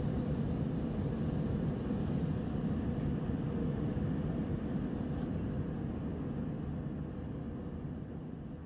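Steady drone of a jet airliner's cabin noise in cruise, engine and airflow heard from inside the cabin, fading slowly over the last few seconds.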